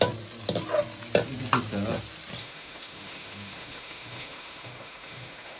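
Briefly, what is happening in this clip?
Metal ladle scraping and knocking against a black iron karahi as chopped mushrooms fry in it with a steady sizzle.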